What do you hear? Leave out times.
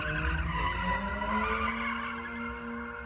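A car drifting in circles with its tyres squealing on tarmac.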